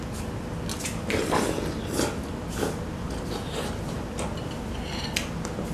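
Metal spoon clinking and scraping against a glass bowl of chilli broth during a meal, with a handful of separate sharp clicks and a short scraping rustle about a second in.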